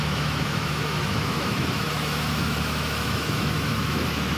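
Diesel engine of a passenger train idling: a steady, loud drone that holds a low pitch throughout, with no change in level.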